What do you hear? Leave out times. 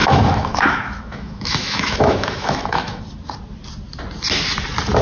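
Pages of a large picture book being turned by hand on a wooden table: paper rustling and flapping in several separate bursts, with soft knocks as pages and cover settle.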